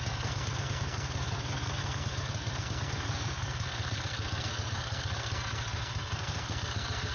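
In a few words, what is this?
small engine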